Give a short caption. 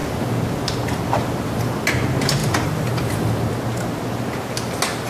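Irregular sharp plastic clicks and taps as a screwdriver is worked against a switch in a pickup's plastic interior door panel to lever it out.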